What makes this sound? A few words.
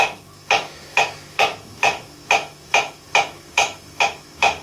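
knife chopping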